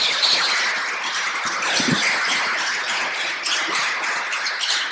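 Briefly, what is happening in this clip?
Hall room noise: a steady hiss with scattered small clicks and rustles.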